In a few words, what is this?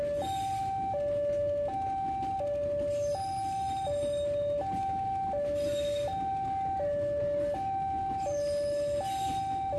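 level crossing alarm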